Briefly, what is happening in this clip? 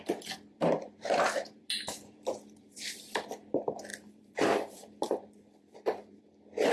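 Cardboard shipping box being cut open with scissors and pulled apart by hand: packing tape and cardboard crackling and tearing in irregular bursts.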